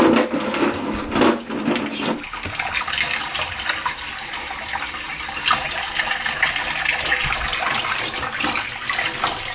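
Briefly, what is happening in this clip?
Kitchen prep at the sink.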